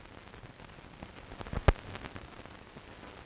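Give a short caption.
Surface noise of a silent film's blank soundtrack: a steady hiss with light crackle, broken by three sharp pops spread through it.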